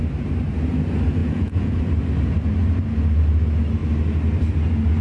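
Steady low engine rumble of a motor vehicle, swelling a little past the middle and easing near the end, with a hiss above it.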